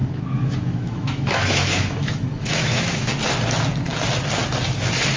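Plastic bread bag crinkling and rustling as it is handled and opened, starting about one and a half seconds in.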